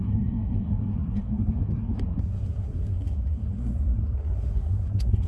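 Cabin noise of a VW T6 California camper van on the move: a steady low engine and road rumble with a steady hum whose pitch shifts slightly a little over two seconds in.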